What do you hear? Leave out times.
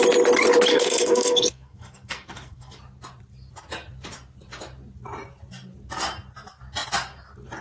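Dense clicking and scraping of bamboo strips being laid and pressed into moulding sand, over a steady hum. After a cut, near silence with a few faint ticks while molten metal is poured into the sand mould.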